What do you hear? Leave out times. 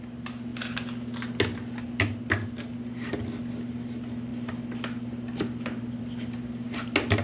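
Cordless drill boring a hole for a cabinet handle through a drilling jig's guide into a wooden cabinet door: a short burst.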